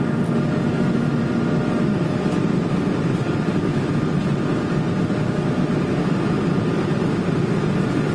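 Inside the cabin of an Airbus A220 climbing after takeoff: the steady noise of its Pratt & Whitney PW1500G geared turbofans and rushing air, heard from a window seat over the wing. A faint low steady tone under it stops about one and a half seconds in.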